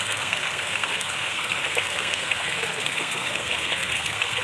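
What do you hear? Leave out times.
Water spilling over an earth bank in many small streams and trickling and splashing into a shallow stream below: a steady, even flow.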